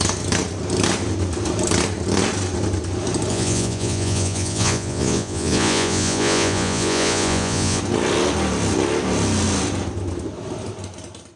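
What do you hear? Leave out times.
Harley-Davidson Softail Cross Bones V-twin running loud through Supertrapp X pipes with the baffles and end caps removed, idling and being revved.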